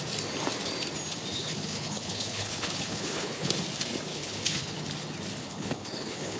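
Puppies scuffling and tugging over a rope toy on dry leaves and mulch: rustling and a scatter of small paw taps, with a few faint short high chirps now and then.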